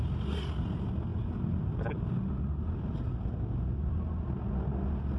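Steady low rumble of a car's engine and road noise heard from inside the cabin while driving in traffic.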